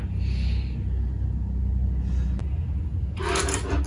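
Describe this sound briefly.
Low steady room hum with small handling noises of art supplies on a desk.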